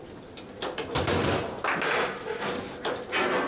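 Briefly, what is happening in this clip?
Table football (foosball) in play: the ball struck by the plastic figures and the rods worked by the players, giving a run of irregular sharp knocks and clacks with a few louder hits.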